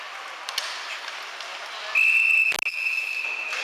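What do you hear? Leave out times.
Rink ambience with a few puck and stick knocks.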